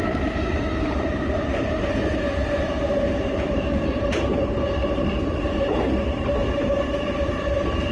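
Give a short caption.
JR East E233-series Chuo Rapid Line electric train running steadily at speed, heard from inside the front cab. There is a constant rumble of wheels on rail, a steady whine of several tones over it, and a few sharp clicks.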